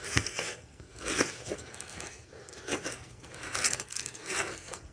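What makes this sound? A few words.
footsteps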